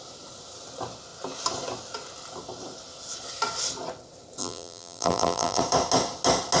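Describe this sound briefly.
Plastic slotted spatula stirring sautéed corn in an aluminum pot.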